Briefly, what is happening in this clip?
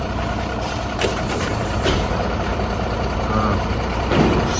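Ashok Leyland truck's diesel engine idling steadily.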